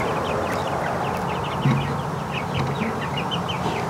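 Young chicks peeping quietly inside the coop: many short, high chirps coming irregularly.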